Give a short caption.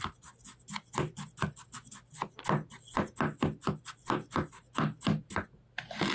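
Kinetic sand being cut and crumbled with a fork.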